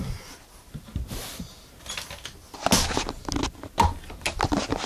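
A few sharp knocks and clicks, the loudest about three and four seconds in, from an overhead supply cabinet door in an ambulance being handled and opened.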